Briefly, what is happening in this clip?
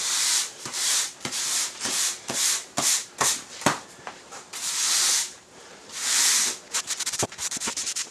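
A push broom sweeping a concrete garage floor in repeated long scraping strokes.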